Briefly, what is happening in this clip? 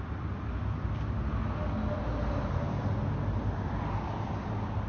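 Steady rumble of road traffic.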